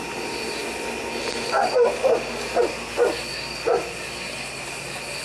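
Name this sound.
chicken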